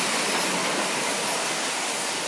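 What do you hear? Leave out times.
Peppercorn A1 Pacific steam locomotive Tornado passing through a station with a steady loud hiss of steam, the sound fading as the tender and coaches roll by.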